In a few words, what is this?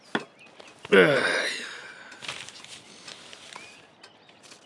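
sigh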